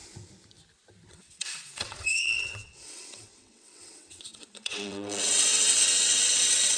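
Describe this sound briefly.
Light knocks and handling.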